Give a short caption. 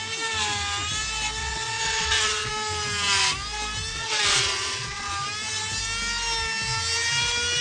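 Handheld electric trimmer router running at high speed and cutting into a wooden board. Its steady whine dips in pitch several times as the bit bites under load, with bursts of cutting noise at each dip.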